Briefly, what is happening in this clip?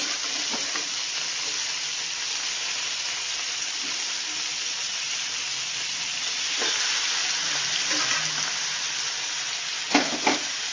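Marinated pork and pork liver sizzling in hot oil in a metal wok. The frying starts suddenly as the meat goes in and swells a few times as more is added and stirred.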